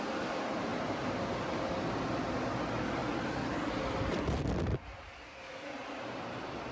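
Hydraulic-drive rollover friction car wash machine running, a steady rushing noise of air or water. It swells briefly with a few sharp knocks, then drops off suddenly about four and a half seconds in.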